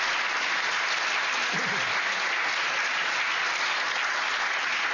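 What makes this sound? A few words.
applause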